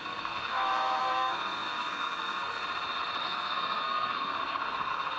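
Diesel locomotive horn blowing a chord of several steady notes for under a second, about half a second in, followed by the steady running sound of the train.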